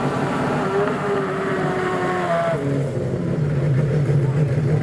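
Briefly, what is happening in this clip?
Pagani Zonda R's V12 engine.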